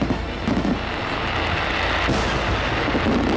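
Aerial fireworks shells bursting in rapid succession, their booms running together with many sharp cracks into a continuous loud din.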